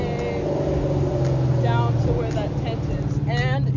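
Car engine and road noise heard from inside the cabin while driving: a steady low drone, with a few short bits of voice over it.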